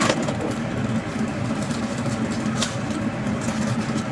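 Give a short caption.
Steady low machine hum in a kitchen, with a few sharp clicks and taps scattered through it.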